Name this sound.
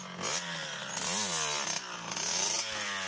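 dirt bike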